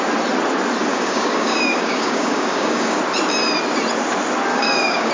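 Steady background hiss with three faint, short high squeaks, about one and a half, three and four and a half seconds in.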